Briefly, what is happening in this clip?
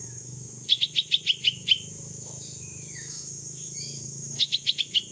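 Yellow-vented bulbul fledgling calling for its parent.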